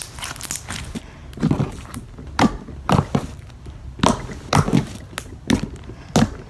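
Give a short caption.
Clear slime being squished and folded between the hands, making rapid, irregular clicks and pops.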